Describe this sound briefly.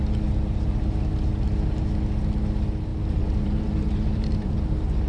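Fishing boat's engine running steadily, a continuous low hum with a steady tone.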